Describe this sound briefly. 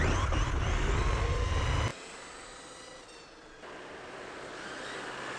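Brushless RC monster truck at speed, heard from its own onboard camera: heavy wind rumble on the microphone with short rising motor whines.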